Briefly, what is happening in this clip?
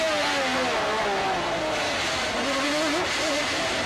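Ferrari Formula One car's engine heard from the onboard camera.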